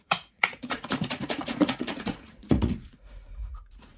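A quick run of irregular clicks and taps, then a heavier thump about three seconds in: plastic paint cups being handled and set down on a work table.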